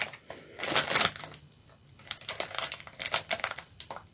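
Small clear plastic bag of wax melts crinkling in the hands, in several short bursts of crackles with quiet gaps between.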